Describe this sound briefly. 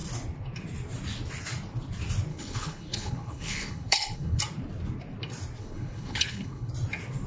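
Plastic cables and fittings being handled on a UV printer carriage: irregular rustling and small clicks.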